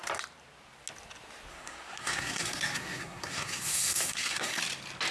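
Handling noise from a hand-held camera being moved, with a few sharp clicks and knocks, and a steady low hum that starts about two seconds in.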